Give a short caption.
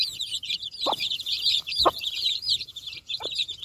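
A flock of young chicks peeping constantly: a dense chorus of high, quick chirps. A broody mother hen clucks among them.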